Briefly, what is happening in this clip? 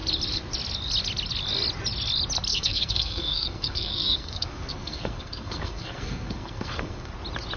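Small birds chirping on and off, short high calls scattered throughout.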